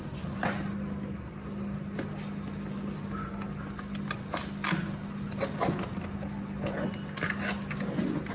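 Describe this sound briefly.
Cardboard box and plastic packaging handled while unpacking: scattered sharp taps and knocks with rustling and scraping between them, over a steady low hum.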